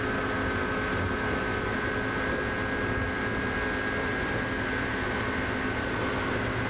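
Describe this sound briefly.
Electric tram running at steady speed on open track, heard from inside the car: a continuous rumble of wheels on rails with a steady high whine over it.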